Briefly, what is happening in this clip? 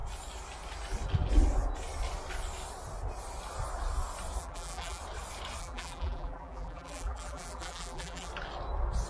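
Aerosol spray paint can hissing in short strokes that start and stop many times.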